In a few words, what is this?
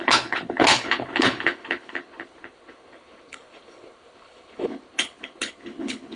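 plastic bottle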